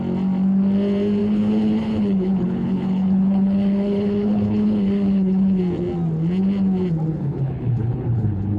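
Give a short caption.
Lancia Beta Montecarlo rally car's four-cylinder engine at speed, heard from inside the cabin.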